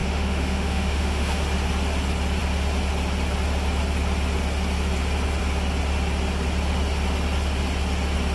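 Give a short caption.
Concrete mixer truck's diesel engine running steadily with its drum turning while it discharges concrete down the chute into a skid steer's bucket.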